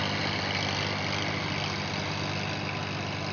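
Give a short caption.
Small farm tractor's diesel engine running steadily as it works through a muddy paddy field on steel cage wheels.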